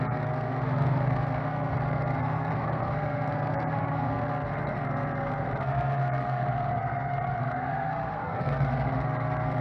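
JJRC H16 (Tarantula X6) quadcopter's motors and propellers buzzing loudly, recorded by a camera mounted on the drone itself. The whine's pitch wavers with the throttle and dips briefly near the end.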